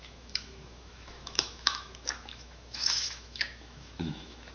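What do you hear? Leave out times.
Snow crab legs being eaten close to the microphone: chewing and biting, with irregular sharp cracks and clicks as the shells are broken open with the teeth.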